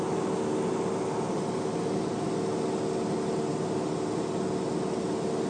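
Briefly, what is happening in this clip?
Cessna light aircraft's piston engine and propeller running at a steady drone, with no change in pitch or loudness.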